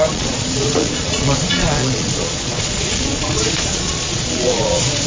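Lamb sizzling on a jingisukan grill, a steady frying hiss, with one sharp click about three and a half seconds in.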